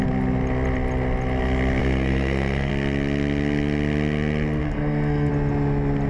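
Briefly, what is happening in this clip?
Aprilia SX 125 single-cylinder four-stroke running through an Arrow racing header and Arrow Thunder slip-on exhaust while riding.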